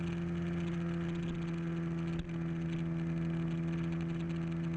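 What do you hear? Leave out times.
Bajaj Pulsar motorcycle's single-cylinder engine running under way at a steady pitch, with wind and road noise rushing past.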